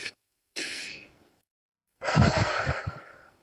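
A crying woman breathing: two short breaths, then a longer sighing exhale a little over two seconds in, and another breath near the end, as she lets go on a guided out-breath.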